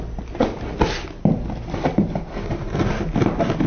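Scissors snipping and scraping through stiff packing tape on a cardboard box, in irregular clicks and scrapes with a short sharp rasp about a second in.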